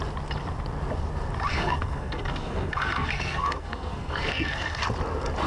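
Water sloshing and splashing irregularly against a plastic sit-on-top kayak hull, over a steady low rumble.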